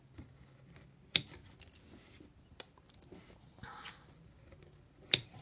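Scissors snipping off the excess of a small string tied at a plastic action figure's waist: a few separate sharp clicks with quiet handling between, the sharpest about one and a half seconds in and near the end.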